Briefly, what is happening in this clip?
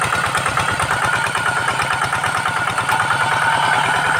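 Single-cylinder diesel engine of a two-wheel hand tractor running steadily under load with a fast, even chugging, as it drags a levelling board through tilled soil.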